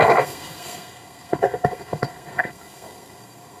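A quiet room with a short soft sound at the start, then about six faint, sharp clicks spread over a second.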